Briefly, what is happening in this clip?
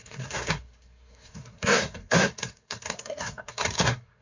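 Brown packing tape being pulled off its roll in a series of short, loud rips, about six of them.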